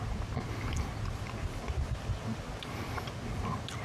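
A person chewing a bitten-off piece of pencil yam (Australian native yam) tuber, with small crunching clicks scattered through.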